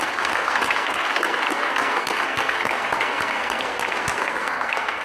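An audience applauding, a dense clatter of many hands clapping that starts to die away near the end.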